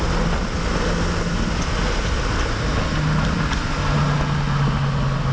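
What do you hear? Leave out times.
A motor vehicle's engine running while under way, with road and wind noise.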